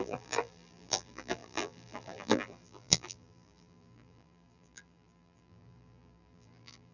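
A quick run of light clicks and taps from small metal parts and tools being handled on a steel bench block, ending in one sharp click about two and a half seconds in; after that only a couple of faint ticks over a low steady hum.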